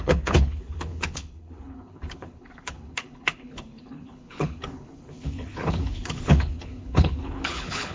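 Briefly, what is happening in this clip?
Plastic panels and housing parts inside a refrigerator being handled and fitted together, with scattered clicks and knocks.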